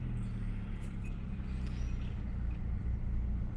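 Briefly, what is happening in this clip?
Street traffic: a steady low car-engine hum.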